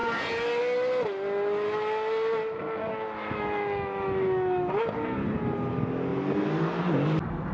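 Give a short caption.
Ferrari 458 Italia's V8 with an IPE aftermarket exhaust accelerating hard, its note climbing in pitch through each gear and dropping at the upshifts.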